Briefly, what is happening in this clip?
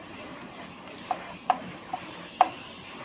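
Oil pastel sticks being handled.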